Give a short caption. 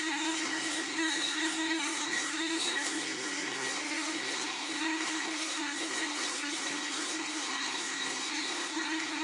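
Shop vacuum running steadily through its hose into a vacuum sanding block, with the rasp of sandpaper being pushed back and forth over a car body panel in a steady rhythm.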